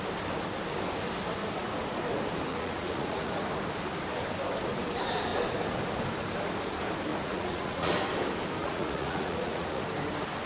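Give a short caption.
Steady rushing of a swollen, fast-flowing river in spate.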